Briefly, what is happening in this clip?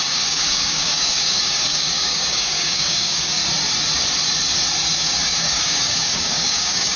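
Steady loud hiss of steam from a steam auto train's locomotive as the train moves slowly along the platform.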